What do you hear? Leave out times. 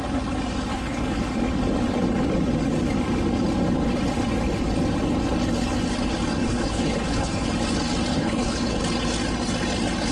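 Motorboat engine running steadily, a continuous hum of even tones over a low rumble.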